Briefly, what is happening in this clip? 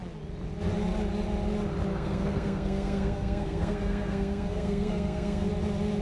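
Quadcopter drone's electric motors and propellers buzzing steadily in flight.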